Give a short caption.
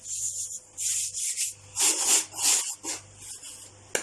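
Hands working butter into flour on a wooden board, the first stage of kneading pastry dough: soft, irregular rubbing and brushing strokes as fingertips crumble the mixture and palms rub together.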